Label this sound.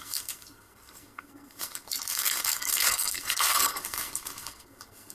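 card pack wrapper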